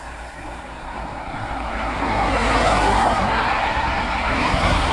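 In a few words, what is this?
vehicle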